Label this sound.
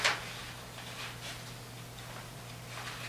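paper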